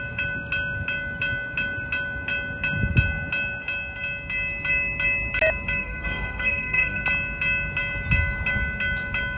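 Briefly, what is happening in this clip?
Freight train of tank cars rolling slowly past, a low uneven rumble with scattered wheel and coupler knocks. Over it, a grade-crossing bell rings with a steady high tone while the train occupies the crossing.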